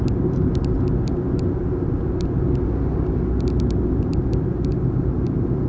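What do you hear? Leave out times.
Fiat 500 TwinAir's 875 cc two-cylinder turbo engine running at a steady cruise, heard from inside the cabin, under a steady rumble of road and tyre noise, with scattered small clicks throughout.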